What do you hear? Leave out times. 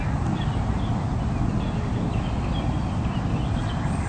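Steady low outdoor rumble, with faint bird calls now and then.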